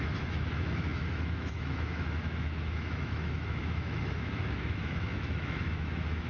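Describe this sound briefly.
Passenger train running at speed, heard from inside the carriage: a steady low rumble of wheels and running gear on the track, with a faint steady high tone over it and a few faint ticks.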